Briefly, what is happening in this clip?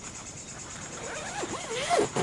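Night insects chirring steadily in a high, pulsing drone.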